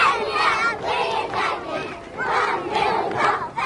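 A crowd of children shouting and calling out at once, many high voices overlapping.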